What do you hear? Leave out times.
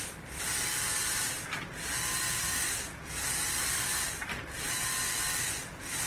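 LEGO SPIKE Prime motors and plastic Technic gears whirring as the drawing machine runs.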